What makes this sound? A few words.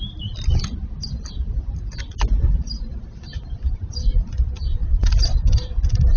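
bird bathing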